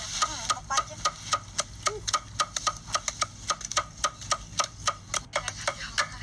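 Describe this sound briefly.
Steel cleaver chopping dried red chilies on a wooden chopping board.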